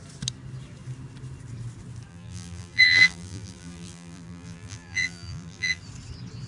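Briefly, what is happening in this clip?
Handheld metal-detecting pinpointer beeping as it is probed through loose dug soil, signalling coins close to its tip. Short high beeps of a single pitch come irregularly, about a dozen in all, several in quick pairs or threes.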